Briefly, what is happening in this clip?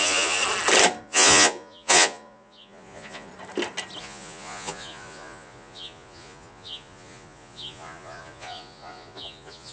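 Cordless driver spinning carburetor mounting bolts into a Briggs & Stratton mower engine in short bursts.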